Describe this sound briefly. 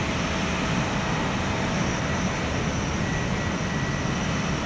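Airbus A350-900's Rolls-Royce Trent XWB jet engines running steadily at idle: an even rush of jet noise with a steady whine through it.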